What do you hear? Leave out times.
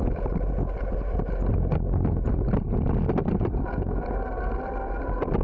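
Loud, steady rumble of riding a bicycle with the camera mounted on it: wind on the microphone and tyre and road noise with a hum underneath, and frequent clicks and rattles as it rolls over bumps and sidewalk joints.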